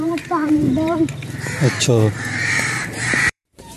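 Crows cawing: a few held calls in quick succession, then two calls that slide down in pitch. The sound cuts off abruptly near the end.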